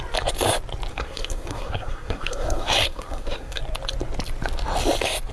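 Close-mic mouth sounds of a person eating soft, creamy durian flesh: wet bites, smacking and chewing. A few louder mouthfuls come about half a second in, at about three seconds, and around five seconds.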